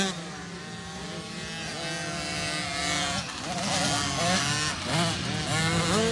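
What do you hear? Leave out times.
Several dirt bike engines out on the track, their pitch rising and falling with the throttle as the bikes accelerate and shift.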